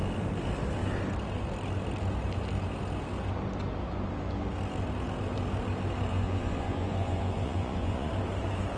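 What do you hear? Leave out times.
Wind buffeting an action camera's microphone on a moving bicycle: a steady low rumble.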